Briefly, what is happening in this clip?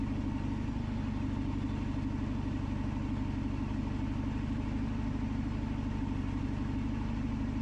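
Caterpillar D11N bulldozer's V8 diesel engine running steadily under load while the blade pushes a pile of soil.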